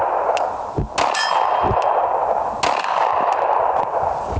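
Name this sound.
pistol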